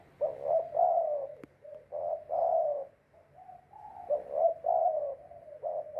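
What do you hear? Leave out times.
Spotted dove cooing over and over, one short phrase after another with brief gaps between them.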